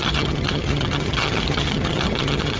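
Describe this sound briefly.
Wind rushing over the microphone with the hum of bicycle tyres on asphalt while riding.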